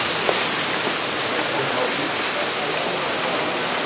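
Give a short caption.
Steady, even hiss of outdoor city street ambience.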